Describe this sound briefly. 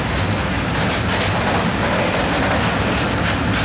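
A train running past at close range: a steady loud rumble of rolling wagons with the wheels clacking over rail joints.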